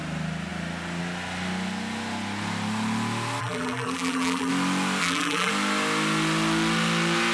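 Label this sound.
car engine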